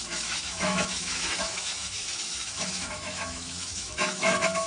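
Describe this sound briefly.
Pressure-washer jet hitting an alloy wheel and tyre, a steady hissing spatter as cleaner is rinsed off, with a pitched hum coming and going.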